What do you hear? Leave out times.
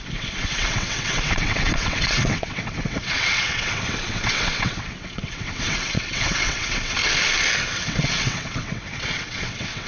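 Skis carving turns on packed piste snow.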